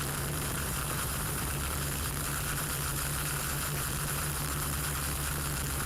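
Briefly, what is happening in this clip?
Camera drone's electric motors and propellers running steadily in flight: a loud, unchanging hum with a strong low tone.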